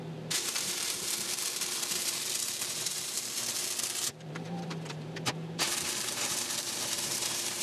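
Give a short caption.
Stick (arc) welding with 7014 rod.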